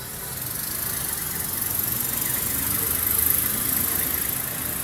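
Road traffic: a motor vehicle's engine running on the street below, swelling to its loudest about three and a half seconds in, then easing off slightly.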